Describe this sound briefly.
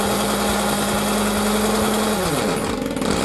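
Electric drill running steadily under load while drilling a hole.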